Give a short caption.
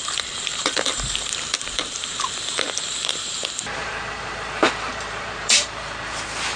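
Popcorn kernels popping in a metal cooking pot.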